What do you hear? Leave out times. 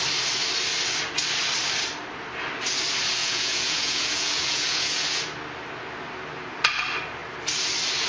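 Paint spray gun hissing steadily while spraying.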